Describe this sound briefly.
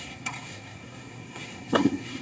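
A few clinks of a metal ladle against a plate and metal cooking pots as curry is served.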